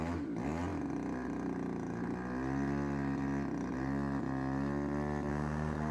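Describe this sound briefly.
GP 61cc two-stroke gasoline engine on a large RC aerobatic plane, turning a 24x9 carbon propeller in a ground run-up. The throttle is opened and closed over and over.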